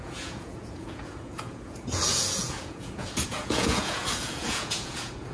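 Hands wrapping food on a kitchen counter: a brief rustle about one and a half seconds in, then a few soft knocks and taps.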